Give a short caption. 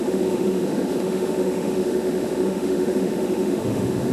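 Cabin noise inside a Boeing 767-300ER taxiing: the jet engines at idle and the air conditioning give a steady hum with several held tones.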